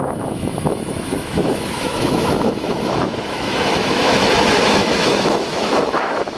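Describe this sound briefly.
A Rhaetian Railway Ge 4/4 II electric locomotive hauling old passenger coaches running past on narrow-gauge track, its motor hum mixed with wheel-on-rail noise.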